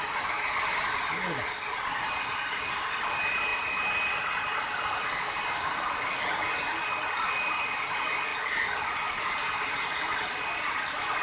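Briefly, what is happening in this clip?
Corded electric drill spinning an abrasive wheel against an aluminium motor housing, a steady high whine with a gritty hiss.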